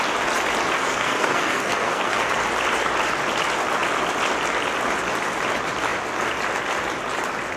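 Audience applauding, a dense steady clapping of many hands that begins to die away near the end.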